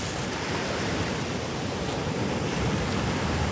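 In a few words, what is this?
ocean waves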